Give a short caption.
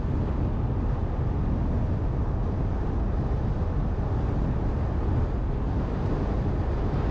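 Jeep Trailhawk SUV driving at a steady speed: a constant low rumble of tyres and engine with wind buffeting the microphone.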